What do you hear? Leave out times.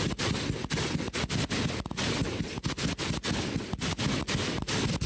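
Aerial fireworks going off.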